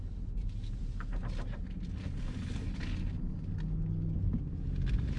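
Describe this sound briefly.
Steady low road and engine rumble of a car driving, heard from inside the cabin.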